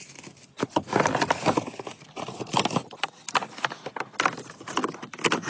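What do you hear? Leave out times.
Pleated cabin air filter and its plastic housing being handled.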